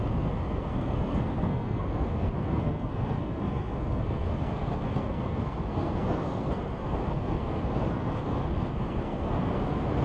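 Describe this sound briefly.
Steady wind noise buffeting the microphone of a camera on a moving bicycle, a low rushing rumble with the ride's road noise under it.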